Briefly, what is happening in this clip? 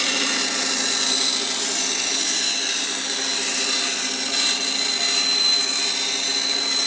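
Lumberjack BS228 bench-top band saw running with a steady motor hum.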